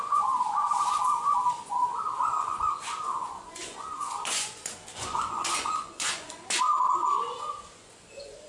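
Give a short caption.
Zebra dove (local perkutut) singing: a run of rolling, trilled coo phrases, several in a row with short pauses between them.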